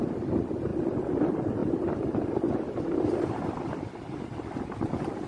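Motorbike engine running under way, with wind rushing over the microphone. It gets a little quieter about four seconds in.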